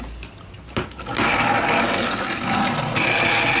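Plastic toy tractor rolled across a tabletop, its wheels and gears rattling with a steady mechanical whirr after a couple of sharp clicks.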